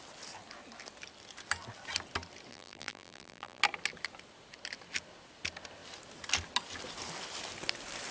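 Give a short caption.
Scattered, irregular sharp clicks and light crackles over a faint background hiss.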